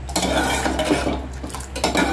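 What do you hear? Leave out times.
Steel serving spoon clinking and scraping against the inside of a metal pressure cooker and a steel bowl as boiled chicken pieces are scooped out of the soup.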